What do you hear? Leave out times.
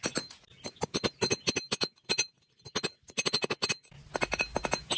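Hand hammer striking a length of steel wire laid on a piece of railway rail used as an anvil.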